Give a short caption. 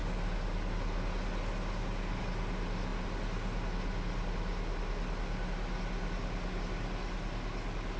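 A heavy vehicle engine running steadily, a low even drone with no change in speed.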